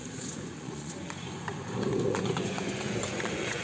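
Off-road jeep engine running hard under load as the jeep climbs a loose dirt mound with its wheels spinning, getting louder about halfway through. Scattered short sharp clicks come over it.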